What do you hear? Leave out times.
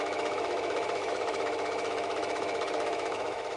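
Film projector running with a steady, rapid mechanical clatter.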